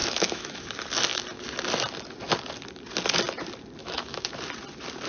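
Plastic bubble wrap crinkling and rustling in irregular bursts, with sharp crackles, as hands press on it and pull at it to peel a wrapped package open.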